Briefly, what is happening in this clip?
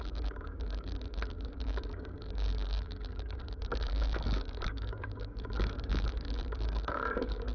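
Wind buffeting the microphone of a camera riding on a moving bicycle, with a heavy low rumble and frequent small rattles and knocks from the bike over the path.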